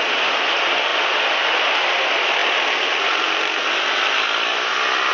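Pit bike engine running hard, heard from an onboard camera as a steady, dense rasp. About three seconds in, a rising engine note comes through as it picks up revs.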